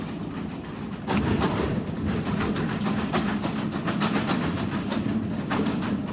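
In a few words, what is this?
truck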